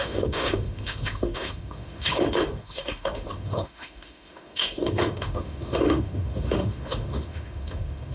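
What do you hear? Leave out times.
Close-miked mukbang eating sounds: a person chewing and biting into momos and thukpa, with irregular wet mouth clicks and smacks.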